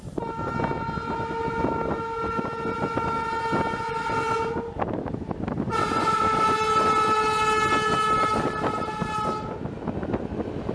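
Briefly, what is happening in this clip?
Indian Railways electric train horn sounding in long, steady blasts.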